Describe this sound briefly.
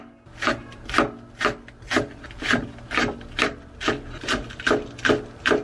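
Kitchen knife slicing green onions and a green chili on a wooden cutting board.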